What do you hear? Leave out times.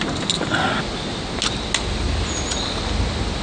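A few small handling clicks.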